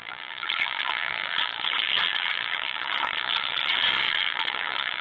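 Choppy sea water rushing and splashing against a moving sea kayak's hull, louder from about half a second in.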